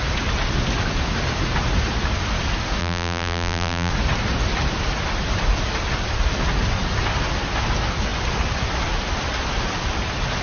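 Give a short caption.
Steady heavy rain beating on a motor grader's cab roof and windows, heard from inside the cab.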